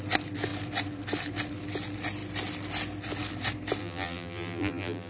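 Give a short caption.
Hands kneading and squeezing sticky glutinous rice flour dough in a plastic basin: irregular squishing and crackling with many small sharp clicks, over a steady low hum.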